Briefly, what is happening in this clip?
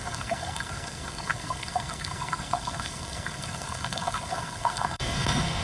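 Shallow creek water trickling faintly.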